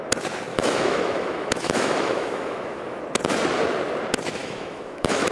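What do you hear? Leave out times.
Klasek 'Scream' fireworks battery (cake) firing.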